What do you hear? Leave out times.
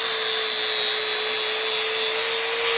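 Angle grinder fitted with a sanding disc running at steady speed with a constant high whine as it polishes a steel blade.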